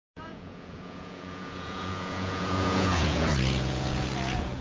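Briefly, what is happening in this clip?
A motorcycle passing close by at speed.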